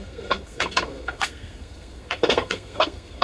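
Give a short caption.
Metal spoon clinking, tapping and scraping against a metal cooking pot and a ceramic bowl as cooked white rice is dished out.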